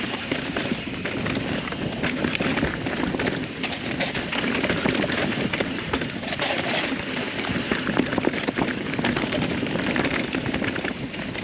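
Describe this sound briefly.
Mountain bike ridden fast downhill on a dirt trail: a steady rush of tyres rolling over dirt and gravel, broken by frequent knocks and rattles from the bike over rough ground.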